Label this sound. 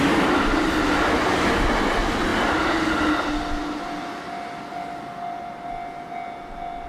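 crossing bell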